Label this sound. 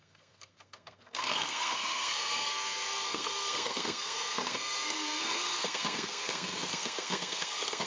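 hand mixer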